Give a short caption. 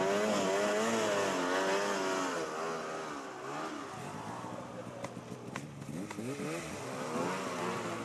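Polaris snowmobile engine revving in deep snow, its pitch wavering up and down as the throttle is worked.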